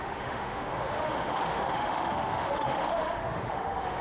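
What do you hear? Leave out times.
Ice hockey play: a steady scraping hiss of skates on the ice under the rink's hum, with a few sharp clacks of hockey sticks and puck.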